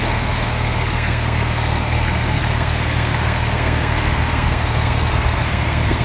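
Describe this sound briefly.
Fire engine's diesel engine idling with a steady deep hum.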